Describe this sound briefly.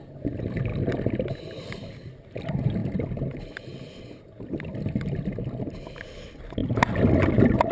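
Scuba diver's breathing through a regulator, heard muffled underwater.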